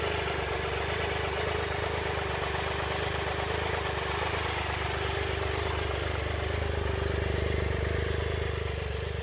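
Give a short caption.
Triumph Tiger Explorer's 1215 cc three-cylinder engine idling steadily in neutral.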